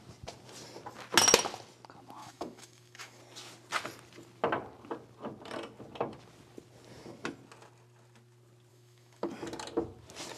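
Irregular metal clanks and knocks from a long bar being worked in the rusted cab mount of a 1985 Chevy K10's frame, the loudest about a second in and a quick run of knocks near the end, over a steady low hum.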